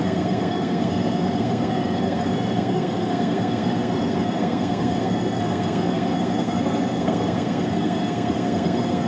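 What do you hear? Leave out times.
Bosch WVT 1260 front-loading washing machine in its final spin, the drum turning at a steady speed with an even motor whine and hum. The pitch and level hold constant, with no rise or fall.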